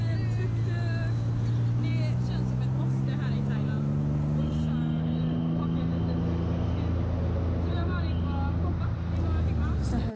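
Tuk-tuk engine running under the passengers, a low steady drone whose pitch climbs gradually in the second half as the vehicle picks up speed.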